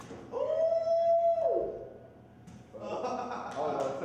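A sharp knock, then a person's drawn-out vocal cry held on one pitch for a little over a second and dropping off at the end, followed by people talking.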